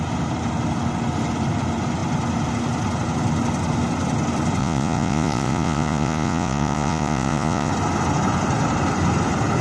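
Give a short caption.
KS 9300 combine harvester harvesting ripe rice, its diesel engine and threshing machinery running steadily and growing louder as it comes closer.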